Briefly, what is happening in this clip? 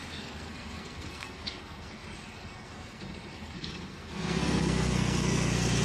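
Volkswagen SP2's air-cooled flat-four engine running.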